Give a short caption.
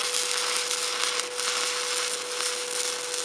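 Stick welder's arc crackling and hissing steadily as a bead is laid.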